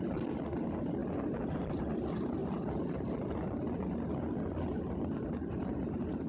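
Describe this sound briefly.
Jet airliner at takeoff thrust, heard from inside the cabin over the wing: a loud, steady, deep rushing noise of the engines and airflow through the takeoff roll and liftoff.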